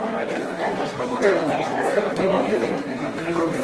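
Several people talking at once in overlapping, indistinct chatter.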